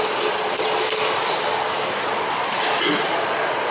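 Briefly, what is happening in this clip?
Tropical forest ambience: a steady high insect drone under a bed of natural noise, with scattered short rising bird chirps and a few sharp clicks.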